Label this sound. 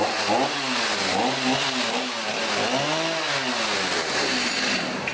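chainsaw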